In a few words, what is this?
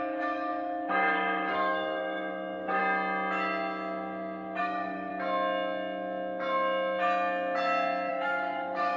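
church bell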